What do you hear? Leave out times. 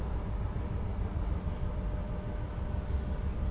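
Renfe Class 447 electric commuter train running.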